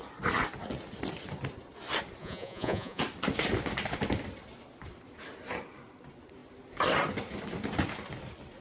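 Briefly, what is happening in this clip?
A dog at play with a toy, making short, irregular bursts of vocal noise mixed with knocks and scuffles of movement.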